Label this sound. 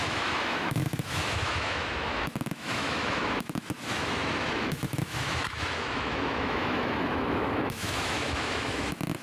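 fireworks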